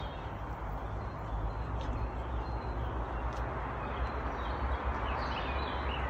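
Outdoor ambience: a few faint bird chirps over a steady low rumble that swells a little near the end.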